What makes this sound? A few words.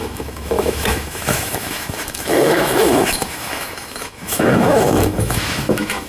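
zipper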